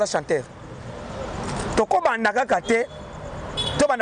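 A car passing close by on the street, its road noise swelling to a peak about two seconds in, heard between and under bursts of a man's talk.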